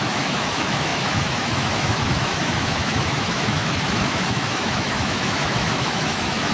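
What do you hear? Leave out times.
Waterfall rushing steadily, an even, unbroken noise of falling water.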